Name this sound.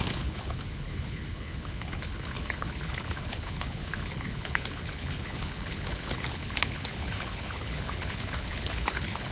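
parrot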